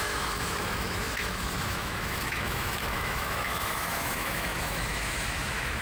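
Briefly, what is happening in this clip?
Street traffic: a steady low rumble of vehicles.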